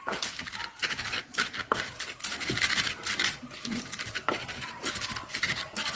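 Wooden pestle (ulekan) grinding and crushing cooked chillies, tomato and salt in a terracotta mortar (cobek): faint, irregular scraping and tapping of wood on clay.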